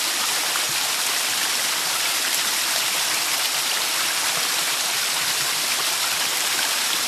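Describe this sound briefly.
Ocean surf washing over rocky shore ledges.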